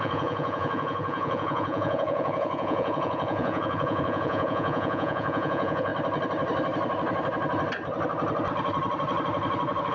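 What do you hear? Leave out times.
Tyre-shop machinery running steadily, a motor sound with a fast, even pulsing beat that carries on without a break.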